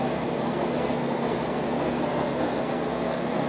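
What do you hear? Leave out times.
Light aircraft's piston engine and propeller running steadily at cruise power, heard loud from inside the cockpit.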